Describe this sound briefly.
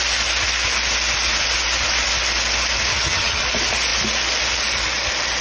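Shrimp, scallops and onions sizzling steadily in butter in a pan.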